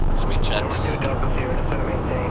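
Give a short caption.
Cockpit noise of a Cessna Citation 501 business jet descending: a steady rush of airflow and turbofan engines.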